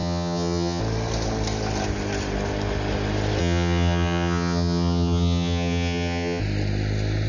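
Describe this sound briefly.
Victa Commodore 160cc two-stroke full-crank engine running steadily under load while the mower cuts thick, long grass.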